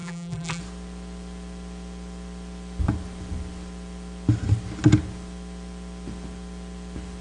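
Steady electrical mains hum through the microphone and sound system, with a few scattered soft knocks and thumps of handling at a wooden pulpit, the loudest in a cluster about four to five seconds in.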